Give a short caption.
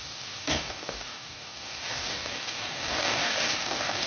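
Irregular sharp snaps and cracks over a light hiss.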